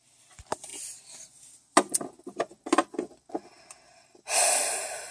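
Handling noises of small plastic toys being moved about by hand: scattered light clicks and knocks, then a louder rustle that fades over about a second near the end.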